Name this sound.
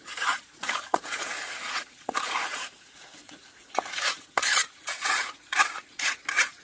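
scraping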